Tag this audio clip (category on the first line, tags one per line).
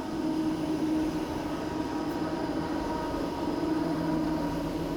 Sound effects > Vehicles
rails
tram
vehicle